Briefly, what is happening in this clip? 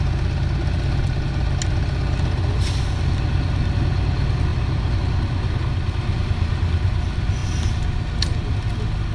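Inside a city bus, the diesel engine of an Isuzu PJ-LV234N1 bus idles low.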